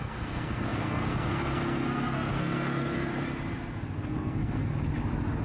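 Boeing 757's jet engines running as the airliner turns on the runway after landing, growing louder about half a second in and then holding steady, with a low hum of several tones.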